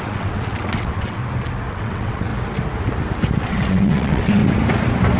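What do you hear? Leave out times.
Street traffic noise, a steady rumble of vehicles on the road that swells and fades as they pass.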